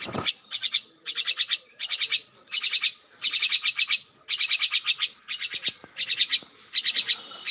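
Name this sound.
myna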